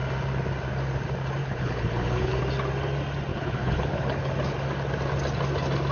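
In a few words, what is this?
bulldozer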